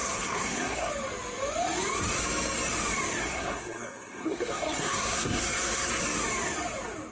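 Electric drive motor of a classic Mini EV conversion whining as it spins the unloaded front hub and brake disc on axle stands, the pitch rising and falling three times as throttle is applied and released. It fades away near the end.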